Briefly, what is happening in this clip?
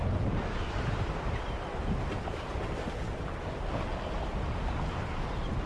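Wind buffeting the microphone over the steady wash of sea waves against a rocky shore.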